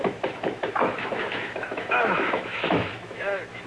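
A man's wordless groans and gasps of pain from a gunshot wound, with a few light knocks, in a 1950s radio drama sound mix.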